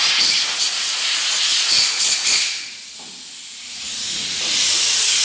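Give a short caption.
A compressed-air blow gun hisses loudly as it blasts air through a washed diesel engine part, clearing out leftover dust and cleaning fluid.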